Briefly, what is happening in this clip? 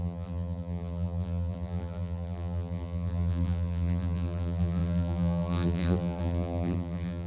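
A motor vehicle's engine idling steadily as a low hum.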